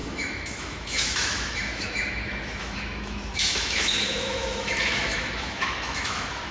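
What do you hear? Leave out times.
Giant panda chewing bamboo: irregular crunches and cracks as it bites and grinds the stalk, with a few sharper snaps.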